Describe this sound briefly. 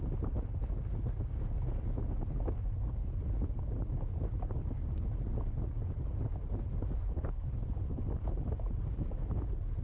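Steady wind rumble buffeting the microphone of a camera riding on a moving dog sled, with the rush and hiss of the sled running over packed snow under it.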